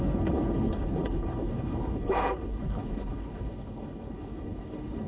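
Car horn blaring as a held blast that cuts off just after the start, then the steady rumble of SUVs driving on a dirt road, with one short horn toot about two seconds in.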